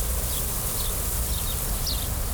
Triq It-Torri, near Marsaxlokk, Malta - wind in grainfield
light wind in a grainfield, between Zejtun and Marsaxlokk
(SD702 DPA4060)
3 April 2017, 10:50